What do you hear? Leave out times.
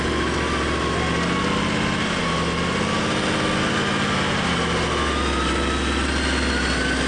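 A four-wheel-drive engine is running and revving as the vehicle eases down a sandy dune track on a rope line.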